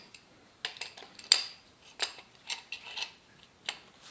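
Sharp metal clinks and taps, about eight of them at uneven spacing, the loudest about one and a half seconds in. They come from metal tools and brass fittings knocking against a new mechanical fuel pump as its fittings are put on by hand.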